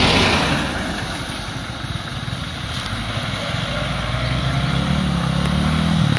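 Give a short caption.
Road traffic passing at low speed.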